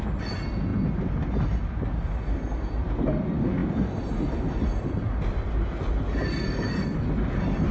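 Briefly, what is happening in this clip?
Tank cars of a Union Pacific freight train rolling past: a loud, steady rumble of steel wheels on rail.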